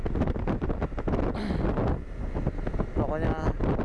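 Wind rushing and buffeting over the microphone of a motorcycle on the move, with a short stretch of voice near the end.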